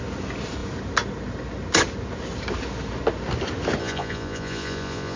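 Handling knocks from the plastic base of a Rowenta steam generator iron as it is turned round on the pressing board: one sharp click about one and a half seconds in, a fainter one just before it, and a few light taps after, over quiet room tone.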